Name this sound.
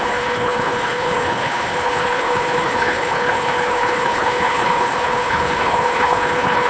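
heat gun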